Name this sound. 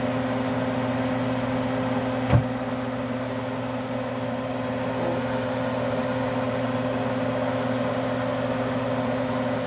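kitchen appliance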